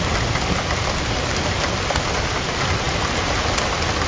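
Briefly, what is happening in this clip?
Steady rain falling.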